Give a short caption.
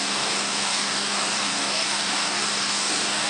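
Wakeboard tow boat's engine running steadily at speed, a constant low drone under the rushing hiss of the churning wake.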